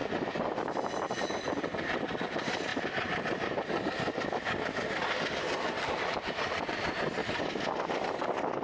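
Passenger train running on the rails, heard from an open window of one of its coaches: a steady, dense clatter and rattle of wheels on track.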